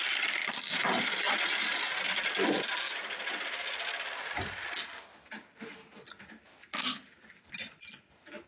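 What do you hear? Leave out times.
Wooden toy pieces clattering and knocking as a child handles them.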